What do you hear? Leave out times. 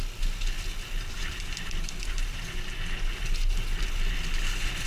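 Mountain bike rolling fast down a dirt forest trail.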